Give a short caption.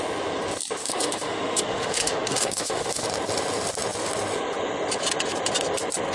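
Stick-welding arc from a Shakti Technology MMA-200G inverter welder set to about 200 A, burning a 3.15 mm electrode: a steady crackle and sputter with frequent sharp pops.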